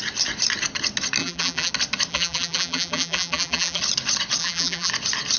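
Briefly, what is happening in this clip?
Wire balloon whisk beating an oil dressing in a bowl, its wires scraping the bowl in rapid, steady, rhythmic strokes. The dressing is emulsifying and thickening like a mayonnaise.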